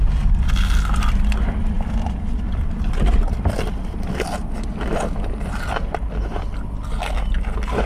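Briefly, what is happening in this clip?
Close-up eating of crispy fried onion rings: irregular crunching bites and chewing, heard as many small sharp clicks.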